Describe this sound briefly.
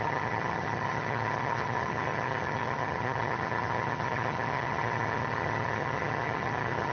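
Small car ferry's diesel engine running steadily with a deep hum and a steady drone.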